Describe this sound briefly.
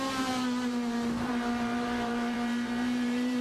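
Turismo Nacional Clase 3 race car's engine at full throttle, heard from inside the cockpit.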